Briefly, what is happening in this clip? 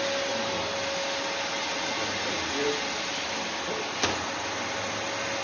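Prolux X8 Elite backpack vacuum running steadily while vacuuming, a constant rushing noise with a steady motor whine.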